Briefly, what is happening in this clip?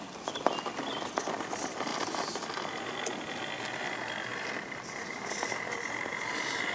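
RC rock crawler running on its brushed electric motor: a gear-drivetrain whine that comes and goes with the throttle, with grit and small stones crackling under its Pro-Line Hyrax tyres as it crawls over sand and rock.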